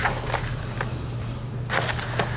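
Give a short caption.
Scattered light clicks and rustles of handling at a lectern, over a steady low electrical hum.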